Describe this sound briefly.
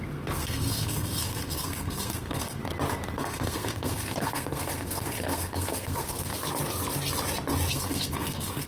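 Steel spoon stirring thin semolina (rava) dosa batter in a stainless steel bowl.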